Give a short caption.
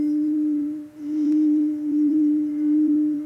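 Singing bowl holding one steady low tone with a fainter higher overtone, sustained without fading.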